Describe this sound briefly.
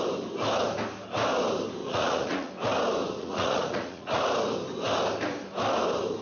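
Group Sufi dhikr chanting.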